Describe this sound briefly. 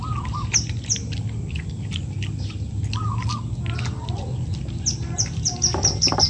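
Small bird chirping: a few separate high, falling chirps.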